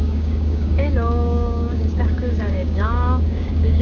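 Steady low rumble inside a car's cabin as the car drives, with a woman's voice briefly over it.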